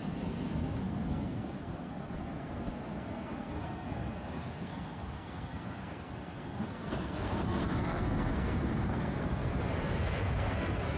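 Ocean surf breaking on a sandy beach, a steady rushing wash that swells louder about seven seconds in and again near the end, with wind buffeting the microphone.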